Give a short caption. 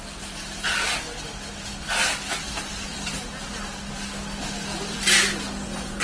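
Indoor market-aisle ambience.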